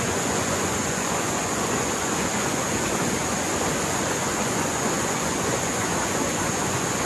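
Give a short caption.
Mountain stream in spate after heavy rain, its water rushing fast and roaring steadily without a break.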